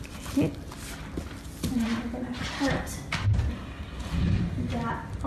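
Plastic piping bag and cling wrap rustling and crinkling as they are handled, with brief mumbled speech, and a low thump near the end as the bag is set down on the counter.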